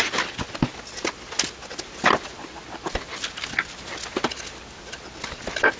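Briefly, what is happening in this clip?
Ipe hardwood pieces being handled and set down on a workbench covered in plastic wrap.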